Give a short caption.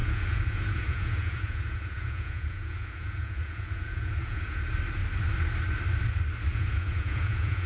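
Maxi-scooter engine heard from on board while riding, with heavy wind buffeting on the microphone.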